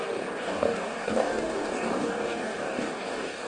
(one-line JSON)
{"title": "phasing water drain Tomar, Portugal", "date": "2013-04-15 08:48:00", "description": "a small under water channel brings water into a fountain", "latitude": "39.60", "longitude": "-8.42", "altitude": "133", "timezone": "Europe/Lisbon"}